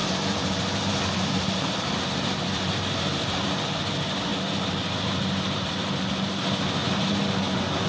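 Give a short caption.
Kubota DC-70 rice combine harvester running steadily as it cuts and threshes a ripe paddy: a continuous, even engine drone with a low hum.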